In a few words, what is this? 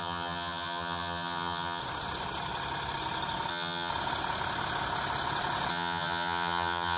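diesel engine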